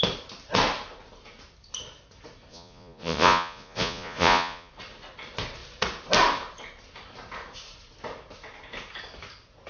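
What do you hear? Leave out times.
Boxing-gloved punches landing on a hanging Everlast heavy bag in quick combinations of two to five strikes, with short pauses between the combinations.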